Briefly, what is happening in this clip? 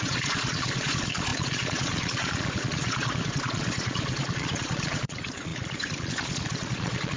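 Shallow canal water trickling and flowing steadily past a bamboo fish trap, with scattered small splashes.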